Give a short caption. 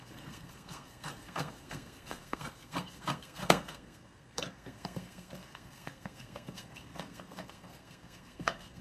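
Scattered small clicks and light metal taps from a mini Phillips screwdriver and fingers working the screws that hold the shared CPU and graphics heatsink of a Dell Latitude E6540 laptop.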